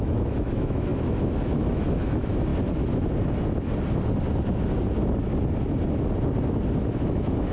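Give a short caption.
Steady wind rush and road noise from a motorcycle riding at highway speed, the wind buffeting the microphone.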